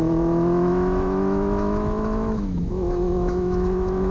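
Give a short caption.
Honda CBX750 cafe racer's inline-four engine running under way, with wind rushing past.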